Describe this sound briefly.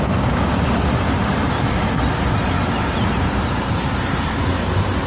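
Street traffic noise.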